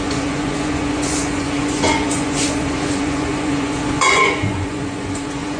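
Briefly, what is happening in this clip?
A hot glass bowl being lifted out of a steel cooking pot with a cloth.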